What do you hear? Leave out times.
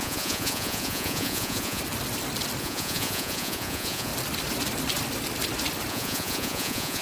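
Steady rain falling, an even hiss with a dense patter of drops that holds at the same level throughout.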